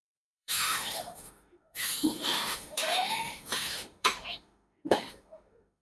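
A person coughing in a series of harsh bursts: one about half a second in, a longer fit in the middle, then two short coughs near the end.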